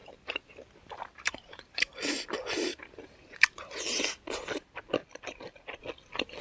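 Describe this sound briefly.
Close-miked chewing of a mouthful of smoked pork and rice, with crunches and many small wet mouth clicks, and a few louder bursts of eating noise spread through.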